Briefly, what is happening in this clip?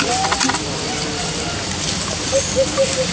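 Light scattered clicks and rustles of macaques moving over dry leaves and picking at food on the ground, with two sharper clicks.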